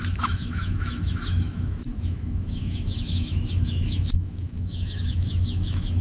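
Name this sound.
cardinal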